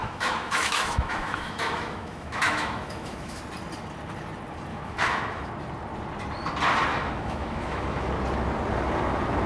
Rummelsburg, Berlin, Germany - Taking down scaffolding from building
A beautiful spring day in Lichtenberg. Builders remove some scaffolding that was on a building to enable it to be painted. Recorded with Zoom h4 and wind-protection.